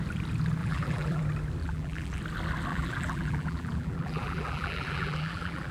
Sveio, Norwegen - Norway, Keksje, waves, in mild wind
At the stoney coast of the Bomlafjord on a mild windy summer morning. In the distance a plane crossing the sky.
international sound scapes - topographic field recordings and social ambiences